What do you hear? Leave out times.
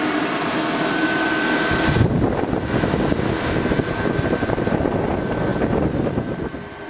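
12-volt car radiator fan motor in a DC swamp cooler.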